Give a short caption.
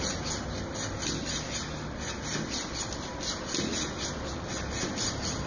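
Hobby servos of a Lynxmotion CH3-R hexapod robot whirring as it walks, with a steady run of small clicks from its moving legs.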